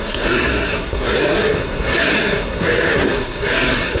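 Footsteps crunching through snow at a steady walking pace, about one step every three-quarters of a second.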